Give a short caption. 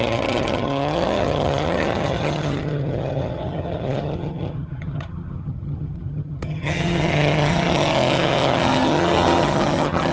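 Mercedes-AMG twin-turbo V8 cars accelerating hard, their engine notes rising and dropping through gear changes in several separate runs. In the later part a long tyre squeal sits over the engine as an AMG E63 saloon drifts.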